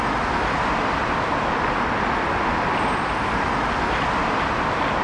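Steady outdoor background hum like distant road traffic, even throughout with no distinct events.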